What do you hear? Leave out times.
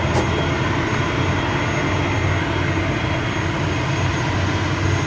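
Czech Sport PS-28 Cruiser light aircraft's Rotax 912 four-cylinder engine running at idle with the propeller turning, a steady drone.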